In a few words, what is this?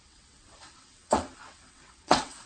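footsteps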